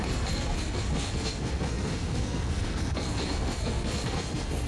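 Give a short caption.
A Union Pacific manifest freight train's covered hoppers and tank cars rolling past close by: a steady loud rumble with the wheels clattering over the track, and a faint high wheel squeal that comes and goes.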